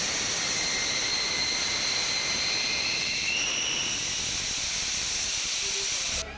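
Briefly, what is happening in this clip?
Inert gas fire suppression system discharging through ceiling nozzles in a commissioning test.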